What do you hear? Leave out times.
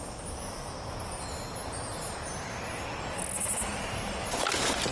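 Crickets chirping in the night ambience of a film soundtrack.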